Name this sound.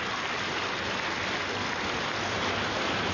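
applause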